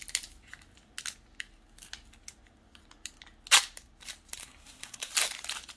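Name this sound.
foil wrapper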